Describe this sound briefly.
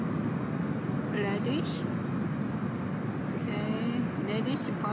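Light clicks of a spoon and chopsticks against a pot and plate as food is served, over a steady low background noise, with faint snatches of voice.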